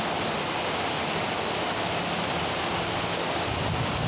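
Steady outdoor background noise, an even hiss without distinct clicks or strokes.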